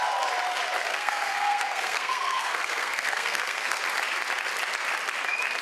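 Audience applauding, with a few voices calling out over it in the first couple of seconds.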